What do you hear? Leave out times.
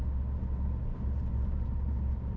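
Scania R440 truck's inline-six diesel engine running steadily under way, a deep even drone with a faint steady whine above it.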